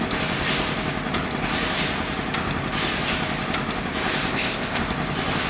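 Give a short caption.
Automatic pouch packing machine running: a steady mechanical clatter with a regular beat of strokes over a constant hum.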